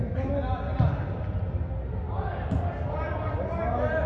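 Soccer ball being kicked on indoor artificial turf: hollow thuds echoing around a large hall, one at the start and another about a second in. Players shout and call to each other in the distance.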